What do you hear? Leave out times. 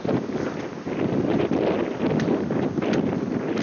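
Wind buffeting the microphone.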